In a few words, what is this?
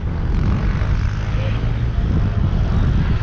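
motorcycle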